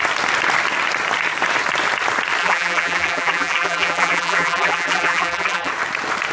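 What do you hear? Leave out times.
A seated audience applauding, many hands clapping at a steady, dense level.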